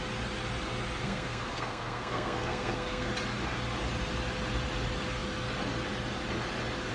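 Pet grooming dryer blowing steadily on its lower setting, a constant rush of air with a faint hum.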